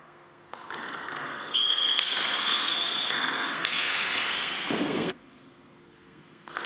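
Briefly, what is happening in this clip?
Table tennis rallies: the ball clicking in quick succession off the rackets and the table, ringing in a large hall.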